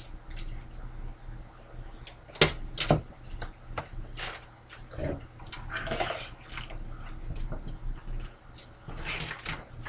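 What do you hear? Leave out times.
A Fractal Design Arc Midi R2 PC case being handled and turned upright on a table: scattered clicks, knocks and scrapes of its metal panels.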